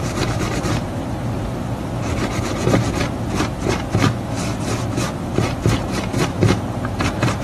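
Cotton swab scrubbing grime off a cassette Walkman's tape mechanism: faint, quick scratchy rubbing strokes, in a short spell at first and again from about two and a half seconds in.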